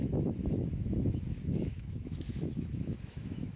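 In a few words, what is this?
outdoor ambience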